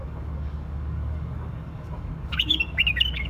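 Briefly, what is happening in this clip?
A bird chirping.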